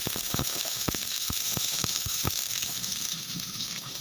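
Chopped garlic and onion sizzling in hot oil in a wok, a steady hiss, with a run of sharp clicks over the first two and a half seconds.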